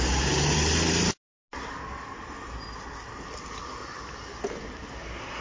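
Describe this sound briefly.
City buses and road traffic at a busy roadside bus stop: bus engines running close by, swelling louder as buses move off or pass, over a steady traffic noise.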